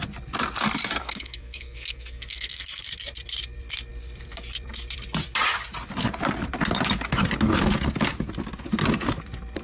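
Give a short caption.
Plastic and metal parts of a Keurig coffee machine clattering as it is taken apart by hand: irregular clicks, knocks and rattles of panels and small parts.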